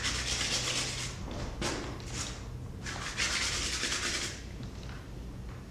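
A bristle brush scrubbing oil paint onto canvas in rapid strokes: a long scratchy burst, a few short strokes, then another long burst that stops about a second and a half before the end.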